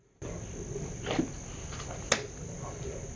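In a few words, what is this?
pruning shears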